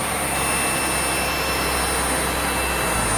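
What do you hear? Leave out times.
Xiaomi Mijia 1C cordless stick vacuum running, a steady high motor whine that steps up and down in pitch several times as it is switched between its power modes. Some stretches are with its motorized brush attached, adding a lower hum beneath the whine.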